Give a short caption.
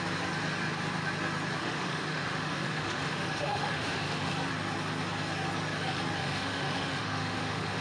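Walk-behind tractor's small engine running steadily under load as the machine cuts a trench through soil.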